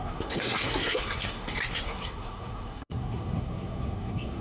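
Water splashing and sloshing in a run of short bursts as a caught fish thrashes at the ice hole. The sound stops abruptly about three seconds in.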